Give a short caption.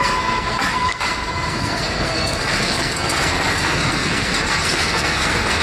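Kawasaki R188 subway train pulling out.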